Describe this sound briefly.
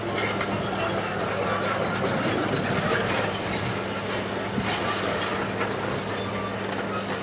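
Hitachi tracked excavator working: a steady low engine hum with many scattered, short metallic squeaks and clanks from its steel tracks and bucket.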